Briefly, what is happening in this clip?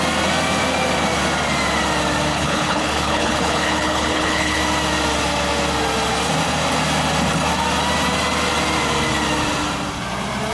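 HUDDIG 1260c backhoe loader on Soucy rubber tracks driving through mud.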